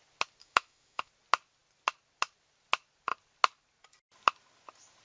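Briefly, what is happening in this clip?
Meat cleaver chopping raw pork on a round wooden chopping block, mincing it.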